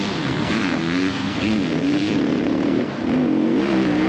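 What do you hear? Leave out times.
Dirt bike engine heard on board while riding a motocross track: the pitch climbs and drops again and again as the rider opens and closes the throttle and shifts through the gears.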